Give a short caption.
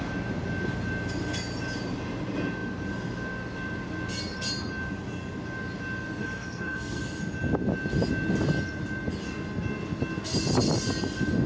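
Intermodal freight train's cars rolling past at speed: a steady rumble and clatter of steel wheels on the rails, with several short bursts of high-pitched wheel squeal.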